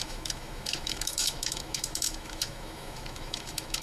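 Chrome-painted plastic transforming-robot figure (an MP-10 Optimus Prime copy) being handled and transformed: its parts and joints give irregular quick clicks and taps, several a second.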